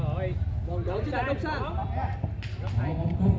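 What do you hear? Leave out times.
A volleyball struck by hand.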